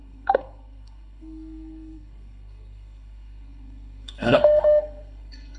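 Telephone line sounds: a short falling chirp about half a second in, then a steady low tone lasting under a second. Near the end a man's loud "Hello!" comes over a steady beep, as a phone call connects.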